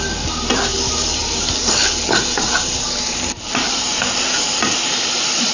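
Diced pineapple sizzling steadily in hot ghee in a non-stick pan, with scattered short scrapes and taps of a spatula stirring the pieces. The frying sound briefly drops out a little past halfway.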